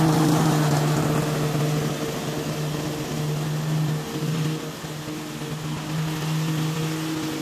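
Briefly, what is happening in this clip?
Toro TimeMaster walk-behind lawn mower running steadily while cutting grass.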